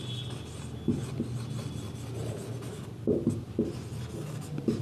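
Marker writing on a whiteboard: scattered taps and short scratchy strokes as the letters are written, most of them in the middle and near the end.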